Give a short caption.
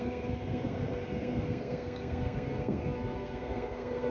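Wind buffeting the microphone in gusts, over a steady mechanical hum.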